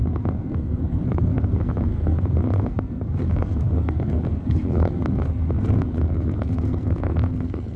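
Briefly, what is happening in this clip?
Running noise of the Khyber Mail passenger train at speed, heard from aboard: a steady low rumble with frequent irregular clicks and knocks from the wheels and carriage, and wind noise on the microphone.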